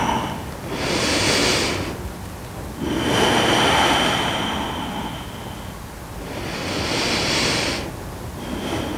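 Slow, deep audible breathing in and out, four swells of breath, each a second or two long, as breaths are taken in a held yoga pose.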